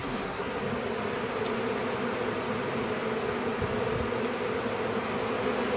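A swarm of honeybees buzzing in a steady drone as they fly in and settle on the frames of a five-frame nuc hive, returning to where their queen is held.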